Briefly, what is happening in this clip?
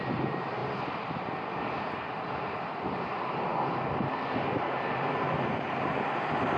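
Jet airliner flying past as it comes in to land.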